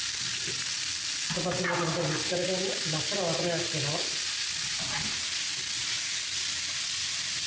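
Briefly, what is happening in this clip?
Sliced onion, curry leaves, chilli and spices frying in oil in a pan, with a steady sizzle, stirred with a spatula that scrapes and knocks against the pan now and then.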